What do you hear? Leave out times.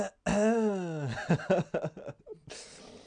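A man's voice making short non-speech vocal sounds.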